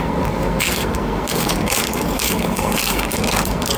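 Something crunchy being chewed close to the microphone: irregular crisp crunches, louder around two and three seconds in.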